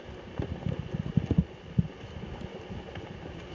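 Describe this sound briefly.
Electric off-road golf cart driving over rough woodland ground, with irregular knocks and rattles and a faint steady high hum.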